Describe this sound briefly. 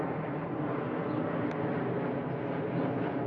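Twin-engine jet airliner passing low overhead on approach with its landing gear down.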